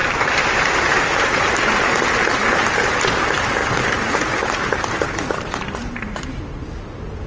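Audience applauding, with a dense patter of claps that thins and fades out near the end.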